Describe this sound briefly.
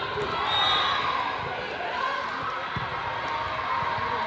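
Indoor volleyball play in a large sports hall: a steady din of overlapping players' and spectators' voices, with shoes squeaking on the court and scattered thumps of balls being hit and bounced.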